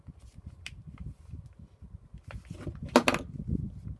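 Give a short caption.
Paper being folded and pressed flat by hand on a desk.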